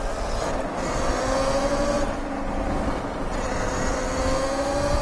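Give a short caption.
Electric motor whine of a Talaria Sting electric dirt bike running an 8000 W controller, rising and falling in pitch as the bike speeds up and slows, over wind rumble on the microphone. A higher-pitched whine cuts in and out several times.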